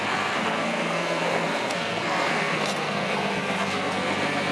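Diesel pickup truck engine running steadily as the truck drives past on a busy street, a continuous low drone under traffic noise.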